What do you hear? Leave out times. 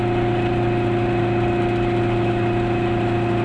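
Goggomobil's air-cooled two-stroke twin-cylinder engine running under way, heard from inside the small car's cabin.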